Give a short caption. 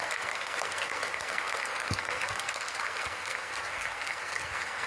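Audience applauding.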